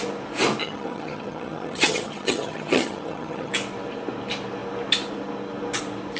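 A person slurping and chewing instant noodles eaten with chopsticks: about ten short, irregularly spaced slurps and mouth sounds, with quieter chewing between.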